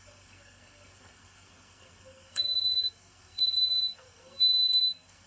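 Instant Pot electric pressure cooker beeping three times, each a high steady beep about half a second long, a second apart. This is the signal that the sauté program has started heating.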